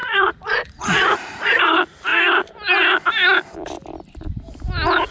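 Frogs croaking in a chorus, one short call after another about twice a second. A low rumble joins in over the last second and a half.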